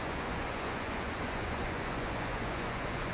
安農溪, 三星鄉大隱村 - Under the bridge
Sound streams, Under the bridge, Small village, Traffic Sound
Sony PCM D50+ Soundman OKM II